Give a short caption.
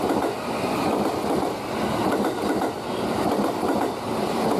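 JR West 323 series electric train running past close by, its wheels clattering over rail joints and points in a dense, irregular run of clacks.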